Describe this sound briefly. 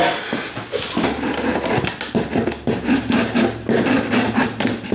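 Tip of a machete scraping and slicing through packing tape on a cardboard box: irregular scratchy strokes with a few sharp taps and clicks on the cardboard.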